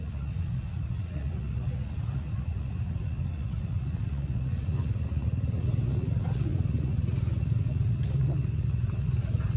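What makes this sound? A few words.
ambience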